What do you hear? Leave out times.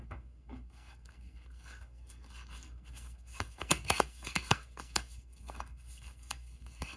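A deck of UNO playing cards being handled and shuffled in the hands: a string of short card snaps and slides.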